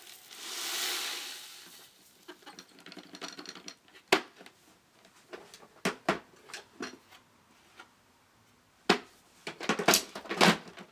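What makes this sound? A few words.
vacuum cleaner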